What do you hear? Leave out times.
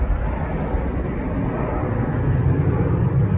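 Jet noise from a Dassault Falcon 900B's three Honeywell TFE731-5BR turbofans at takeoff power as the jet climbs away.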